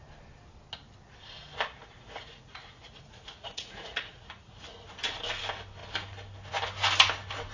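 Wiring harness being pulled through a hole in sheet-metal fender panels by hand: scattered light clicks and rubbing of taped wires against metal, more frequent in the second half.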